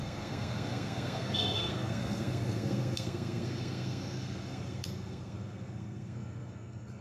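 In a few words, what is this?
rumble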